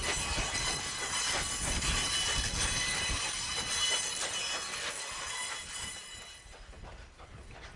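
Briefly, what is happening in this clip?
Strasburg Rail Road No. 89, a 2-6-0 steam locomotive, passing close by with its wooden passenger coaches rolling behind.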